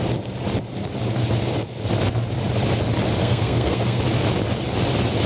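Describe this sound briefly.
Car driving at highway speed: a steady drone of engine and tyre noise, with wind buffeting the microphone and scattered crackles.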